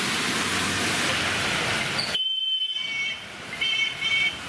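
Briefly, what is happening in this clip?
Vehicles driving through floodwater on a city street: engine hum under a steady rush of water splashing off the tyres. After a cut.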